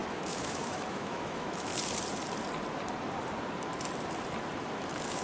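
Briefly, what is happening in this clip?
Footsteps crunching in snow, a few irregular steps over a steady hiss of outdoor ambience.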